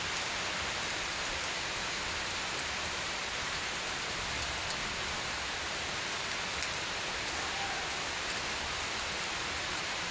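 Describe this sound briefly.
Steady rain falling, a continuous even hiss with no change in strength, broken by a few brief sharp ticks.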